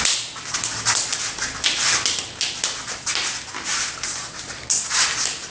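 Forearms and hands slapping and brushing against each other in a run of quick, irregular strikes, with sleeves swishing, as two people practise Wing Chun chi sao (sticking hands) techniques.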